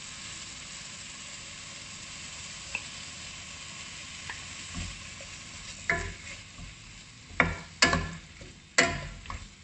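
Sliced arrowhead tubers and vegetables sizzling steadily in a wok while a wooden spatula stirs them. From about five and a half seconds in, four sharp knocks of the spatula against the pan stand out above the sizzle.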